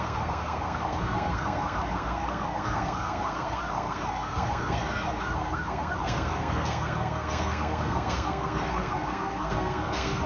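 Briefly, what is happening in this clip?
A fire engine's siren sounding in a fast, continuous warble over the low running of an engine.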